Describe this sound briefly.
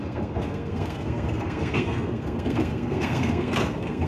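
Riding in a large vehicle over a milled road surface.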